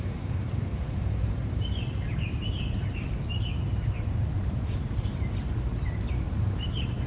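Small birds chirping in short scattered clusters over a steady low outdoor rumble.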